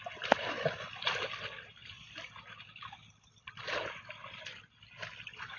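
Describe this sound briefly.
Shallow muddy pond water splashing and sloshing in irregular bursts as a person wades and gropes with his hands among water hyacinth.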